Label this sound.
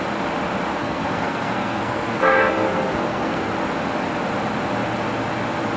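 train horn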